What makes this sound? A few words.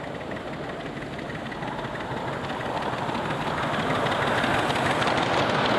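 steam locomotive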